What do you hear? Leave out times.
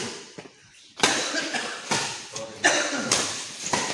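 Badminton rally.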